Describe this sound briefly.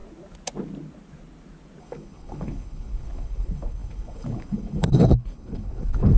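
Water slapping irregularly against the hull of a small fishing boat.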